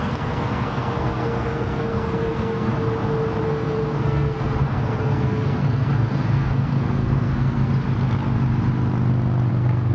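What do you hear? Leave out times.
Steady highway traffic noise.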